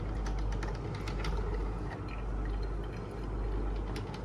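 A 3-in-1 breakfast machine's drip coffee maker brewing tea: hot water dripping into the glass carafe, with irregular sharp clicks and pops over a steady hiss.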